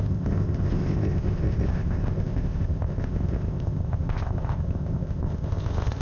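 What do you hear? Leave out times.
Steady wind buffeting on the microphone while a bike rides a rough gravel and dirt trail, with scattered knocks and rattles from the bumps.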